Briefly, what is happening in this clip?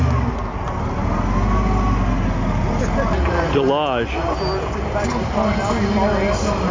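Vintage touring car's engine running at low speed as the car rolls slowly past, a steady low rumble, with people talking all around.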